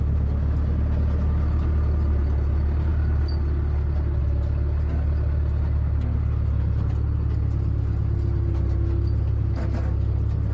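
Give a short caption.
Tractor engine running steadily under load, driving a Mengele loader wagon's pickup as it gathers cut clover, heard from the cab.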